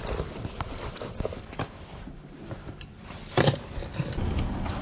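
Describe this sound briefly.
Keys jangling and clicking amid light handling knocks and rattles.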